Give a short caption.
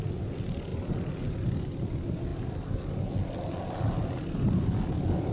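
Spatter cone vent in Kilauea's Pu'u O'o crater erupting lava: a steady low rumble with uneven surges.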